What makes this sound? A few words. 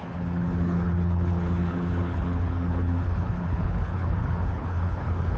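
road traffic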